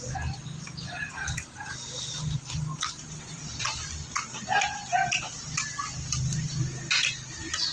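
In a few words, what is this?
tamarind shell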